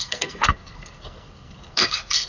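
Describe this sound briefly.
A reach-and-grab tool rummaging through trash: irregular clicks and knocks of its claw with scraping and rustling of plastic bags and cardboard boxes.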